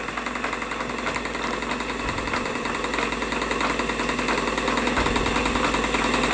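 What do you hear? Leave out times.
Stuart Turner model steam engine running fast, belt-driving a plastic beam-engine water pump: a steady, rapid mechanical beat.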